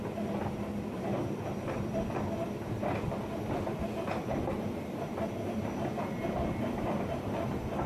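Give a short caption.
Train running along the line, heard from the driver's cab.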